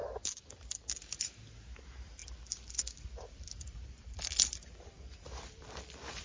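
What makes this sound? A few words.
clicks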